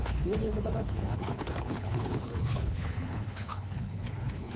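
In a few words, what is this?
footsteps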